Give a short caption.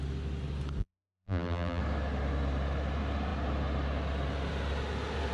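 Diesel engine of a heavily loaded Dongfeng logging truck running steadily as the truck crawls along.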